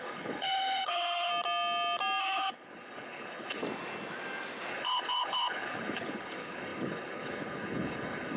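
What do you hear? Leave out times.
Train horn sounding.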